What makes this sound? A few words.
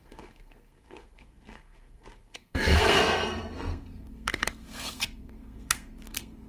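dishes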